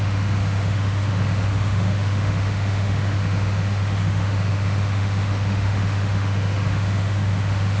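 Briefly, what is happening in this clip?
Steady low hum with a faint hiss over it, unchanging in level throughout.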